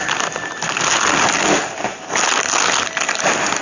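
Soft plastic baby-wipes pack being handled and crinkled, in a few irregular spells of rustling.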